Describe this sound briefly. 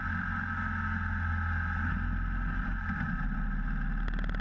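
Cruiser motorcycle engine running steadily at road speed, heard from a camera mounted low by the front wheel, with wind rush over the mount.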